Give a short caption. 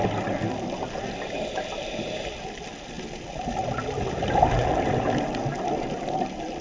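Scuba diver breathing through a regulator underwater: a short hiss on each inhale.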